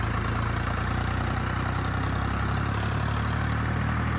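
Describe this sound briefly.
Ford 3600 tractor's three-cylinder engine running steadily while working a tilled field.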